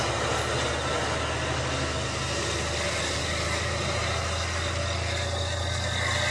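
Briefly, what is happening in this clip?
The Shiki-shima luxury sleeper train running on its diesel generators as a diesel-electric train as it passes and pulls away.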